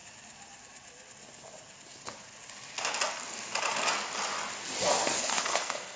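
Battery-powered Defiants toy 4x4 monster trucks driving on a plastic track, their small geared motors whirring and rattling. The sound starts about two and a half seconds in and then swells and dips several times.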